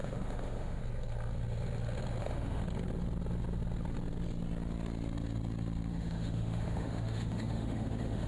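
Helicopter flying close overhead, its rotor and engine running loud and steady.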